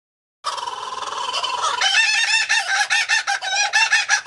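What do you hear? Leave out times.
Laughing kookaburra's laughing call: a long run of rapid, rolling notes.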